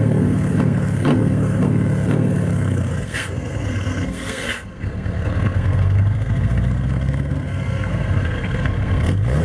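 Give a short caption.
Scania 164L 480's V8 diesel revved again and again through an open straight exhaust pipe, the pitch climbing and falling back in long sweeps. A few short hisses come between some of the revs.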